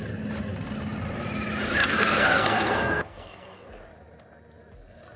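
Honda CRF-E2 electric mini bike riding on dirt, its electric motor whining. The sound grows louder to a peak between one and a half and two and a half seconds in, then cuts off suddenly about three seconds in, leaving a quieter stretch.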